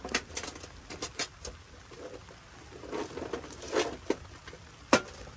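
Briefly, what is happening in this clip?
Rain falling steadily.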